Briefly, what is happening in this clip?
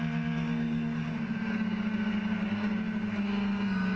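DJI Phantom 2 quadcopter's motors and propellers running steadily in flight, heard from on board.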